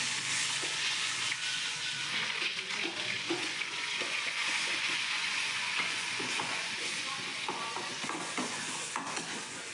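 Chopped onions sizzling as they hit hot oil in a metal kadai, with a steady hiss throughout. A perforated steel spoon stirs them, clicking and scraping against the pan, with the clicks coming most often in the second half.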